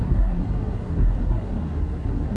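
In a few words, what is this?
car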